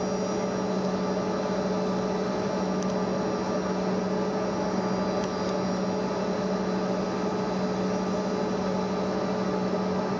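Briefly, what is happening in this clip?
Cabin noise inside a Bombardier CRJ200 regional jet while taxiing: its two rear-mounted turbofan engines running steadily, a constant loud hum with several held tones and a faint high whine.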